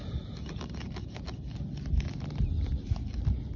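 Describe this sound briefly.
Steel hand digger being pushed into grass turf and soil, with crunching and tearing of roots and earth as a plug is cut around and levered over. It is a string of short scrapes and cuts.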